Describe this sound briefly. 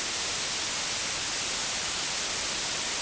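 Television static: a steady hiss of white noise, brightest in the high end.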